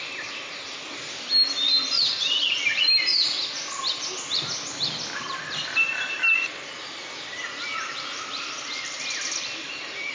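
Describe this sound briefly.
Forest birds calling, barbets among them: overlapping whistled calls over a steady background.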